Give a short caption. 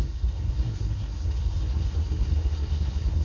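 A microwave oven's electromagnetic field, picked up through a coil heated inside it and played through an amplifier, comes out as a loud, steady bass rumble with a constant hum tone above it.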